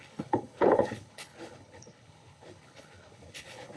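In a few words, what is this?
impact driver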